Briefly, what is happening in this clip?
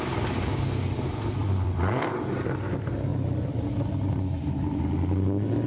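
2006 Pontiac GTO's 6.0-litre LS2 V8 through a custom 3-inch dual exhaust with an X-pipe and Kinney's Street Demon mufflers. It runs at idle and is revved in short blips a few times.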